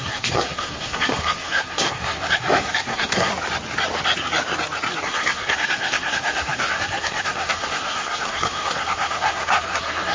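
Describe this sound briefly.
A dog panting rapidly and steadily close to the microphone while trotting along on a walk.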